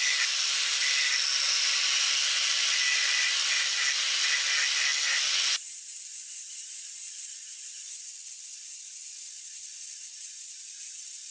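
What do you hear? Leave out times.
Electric angle grinder running against steel, resurfacing the worn tips of diesel-engine rocker arms so the valve clearances can be set correctly. It is a steady whine with a harsh grinding hiss.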